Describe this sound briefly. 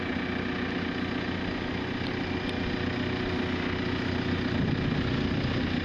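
JCB 527-58 telehandler's four-cylinder diesel engine idling steadily.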